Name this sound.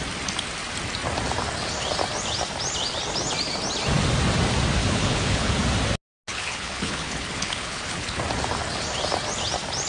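rain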